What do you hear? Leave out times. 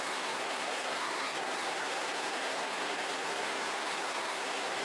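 Small mountain creek rushing over rocks and through small cascades: a steady water rush that shifts a little in tone a few times.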